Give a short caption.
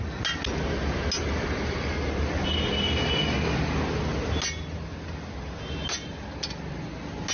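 Hand hammer striking red-hot leaf-spring steel on an anvil.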